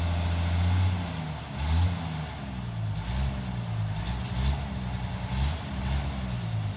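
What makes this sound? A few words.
truck engine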